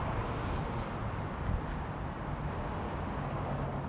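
Road traffic on a street: vehicles running past in a steady rumble, with a low engine hum coming in near the end.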